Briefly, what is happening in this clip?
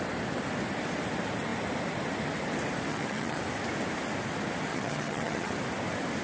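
Fast-flowing river water rushing, a steady, even noise with no break.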